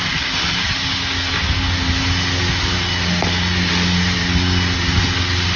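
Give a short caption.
A steady engine drone, a low hum with several even tones, runs throughout.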